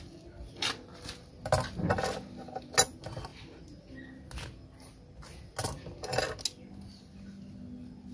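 Hands and tools working a root ball loose in a bonsai pot: irregular short scrapes, knocks and clicks of soil, roots and tool against the pot, the loudest a sharp clack about two and a half seconds in.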